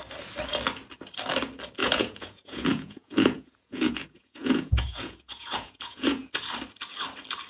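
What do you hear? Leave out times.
Ice cubes being crunched and chewed in the mouth: a long, irregular run of crisp cracks and crunches, with a couple of heavier thuds.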